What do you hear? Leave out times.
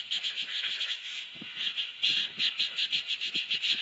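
Marker being rubbed quickly back and forth on paper.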